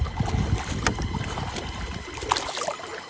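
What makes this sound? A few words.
water splashing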